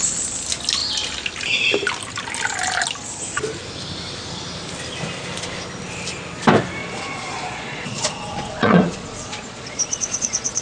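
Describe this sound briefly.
A coconut being grated on a scraper.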